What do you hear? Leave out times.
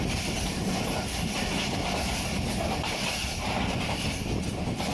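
Passenger train coaches running along jointed track: a steady rumble of wheels on rail, with the clickety-clack of the wheels passing over rail joints, heard from a moving coach.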